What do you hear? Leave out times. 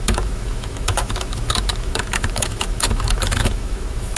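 Typing on a computer keyboard: irregular runs of quick key clicks with short pauses between words, over a low steady hum.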